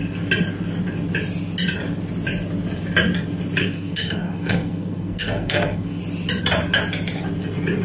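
Metal spoon stirring yeast, sugar and water in a small glass bowl, clinking against the glass at irregular intervals. A high chirp repeats about once a second behind it.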